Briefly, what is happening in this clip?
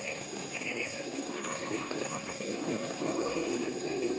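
Insects calling: a steady high-pitched whine.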